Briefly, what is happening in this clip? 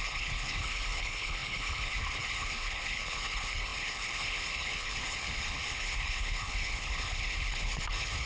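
Small mountain waterfall cascading down a rock face, a steady rushing hiss of falling water.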